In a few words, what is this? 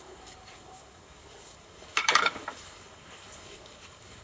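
clatter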